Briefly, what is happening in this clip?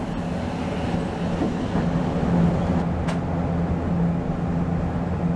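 Hiroden streetcar running along street track, heard from inside the car: a steady motor hum over the rumble of steel wheels on the rails, with a few light clicks.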